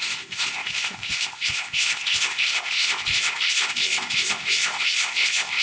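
People talking, over the steady high hiss and slosh of shallow river water around a person wading.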